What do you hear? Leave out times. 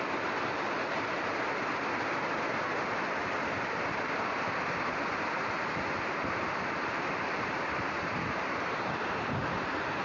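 Heavy monsoon rain pouring down in a steady, dense hiss on wet ground.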